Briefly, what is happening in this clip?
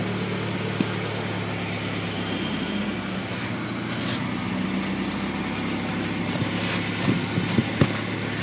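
Acura Integra's engine idling steadily through a Monza Pacesetter exhaust with a DC Sports tip, a low, even drone with no revving.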